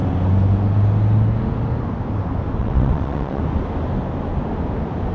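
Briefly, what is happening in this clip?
Steady road traffic noise from passing cars.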